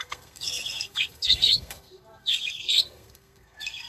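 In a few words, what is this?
budgerigar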